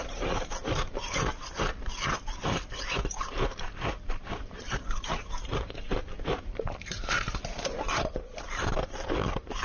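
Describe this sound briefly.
Hard frozen ice flakes being bitten and crunched: a dense, continuous run of crisp cracks and crackles.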